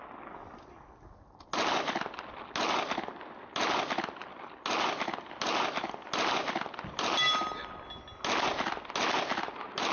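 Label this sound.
rifle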